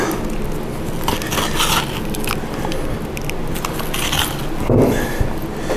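A knife cutting and scraping along bone while the meat is torn away from the shoulder blade of a dry-aged beef forequarter, in short scratchy strokes. One sharp thump about four and a half seconds in.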